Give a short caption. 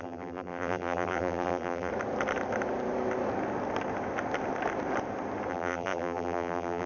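Inside the cab of a 1987 Ford Ranger pickup with the 2.9L Cologne V6, driving at a steady road speed: constant engine drone and tyre and road noise, with frequent light clicks and rattles.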